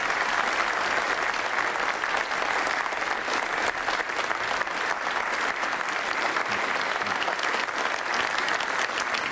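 Audience applauding steadily, a dense patter of many hands clapping that stops abruptly near the end.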